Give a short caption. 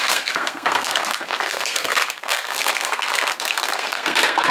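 Plastic LEGO minifigure blind-bag packets crinkling and rustling as they are handled and opened, with many small crackles and clicks throughout.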